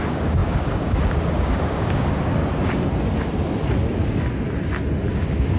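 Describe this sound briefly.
Steady rushing of a shallow rocky stream's rapids mixed with wind buffeting the microphone.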